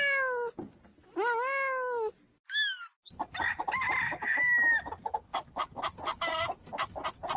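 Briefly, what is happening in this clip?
A kitten meowing.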